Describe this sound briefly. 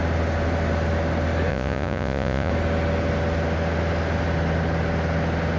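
Light touring aircraft's piston engine and propeller droning steadily, heard inside the cabin.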